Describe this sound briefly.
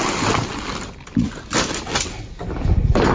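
Plastic bags full of stuffed toys rustling and crinkling as they are handled.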